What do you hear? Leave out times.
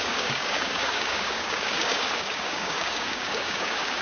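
Shallow, fast-flowing river rushing steadily over rocks and riffles, a continuous, even hiss of moving water.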